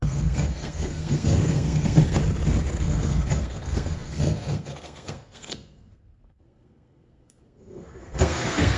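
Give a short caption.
Utility knife slicing along the bottom edges of a corrugated cardboard box.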